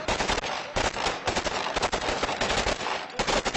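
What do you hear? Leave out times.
Kalashnikov-type assault rifles fired into the air on automatic: dense, overlapping bursts of gunfire from several guns at once, with no real pause.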